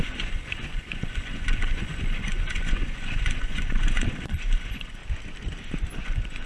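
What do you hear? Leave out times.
Mountain bike riding down a dirt and stone singletrack: tyres rolling over the rough ground.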